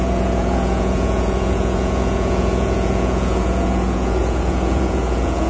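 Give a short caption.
New Holland tractor's diesel engine running steadily as the tractor crawls through loose sand.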